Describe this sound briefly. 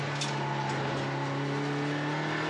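Audi RS 3 LMS TCR race car's turbocharged 2.0 TFSI four-cylinder heard from inside the cockpit at speed, its note climbing and dropping repeatedly through gear changes.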